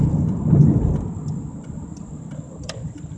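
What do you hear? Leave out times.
Car driving slowly on a residential street, heard from inside the cabin.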